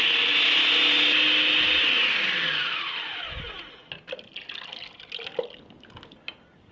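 Food processor motor running at full speed puréeing soup, then switched off about one and a half seconds in and winding down with a falling whine. Afterwards, soft clinks and the purée trickling out of the processor bowl into a glass measuring jug.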